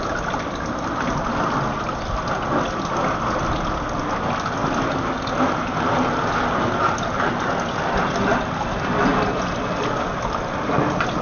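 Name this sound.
pond fountain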